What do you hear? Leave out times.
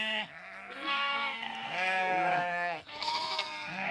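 Sheep bleating: a run of about seven loud baas, some overlapping at different pitches from more than one animal.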